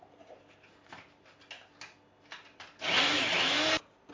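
Small electric spice grinder running for about a second, grinding poppy seeds, mustard seeds and a green chili, then cutting off suddenly. Before it, light clicks and knocks as the plastic lid is fitted on.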